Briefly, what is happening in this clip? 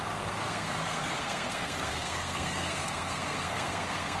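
Heavy diesel engine of construction machinery running steadily under a loud, hissing mechanical din.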